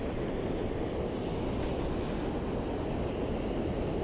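Steady low rushing noise of wind buffeting the microphone, mixed with the flow of river water.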